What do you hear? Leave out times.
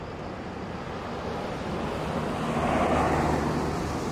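A vehicle passing on a wet road.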